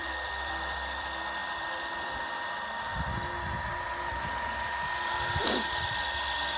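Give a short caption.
Milwaukee M12 cordless caulking gun's motor whining steadily as it pushes out a bead of glass-bonding adhesive.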